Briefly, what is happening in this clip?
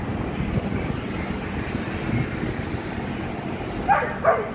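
A dog barking.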